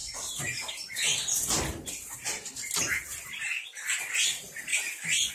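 Bali mynas in an aviary chirping and calling in short, scattered calls, with a thump about one and a half seconds in.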